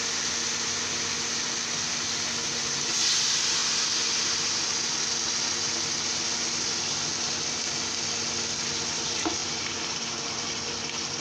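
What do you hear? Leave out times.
Raw chicken pieces sizzling in hot oil with fried garlic and onion in a pot.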